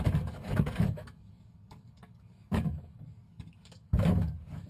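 Plastic 600 ml water bottles being slid and stacked by hand inside a kayak hull: a run of clattering knocks and rubbing, one sharp knock a little under three seconds in, then another burst of knocking and scraping about four seconds in.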